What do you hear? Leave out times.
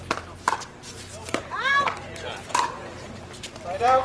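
Pickleball rallies: paddles striking the plastic ball in a string of sharp pops at irregular intervals, with background voices now and then.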